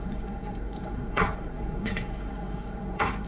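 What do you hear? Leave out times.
Metal fork scraping curry out of a plastic microwave tray and stirring it into rice on a ceramic plate: scattered light clinks and scrapes of metal on china.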